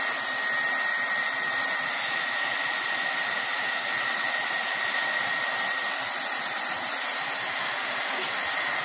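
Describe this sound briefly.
Hair dryer running steadily, a constant airy rush with a thin high whine.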